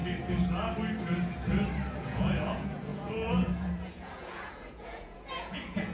Classroom, Cluj-Napoca, Romania - (-196) Folk performance
Recording from a street-level window of a performance or rehearsal in a classroom at basement level.
Cluj, România, 31 May